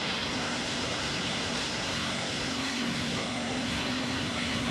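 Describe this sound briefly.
Modified pulling tractor's engine running at full throttle under load as it drags a weight-transfer sled down the track.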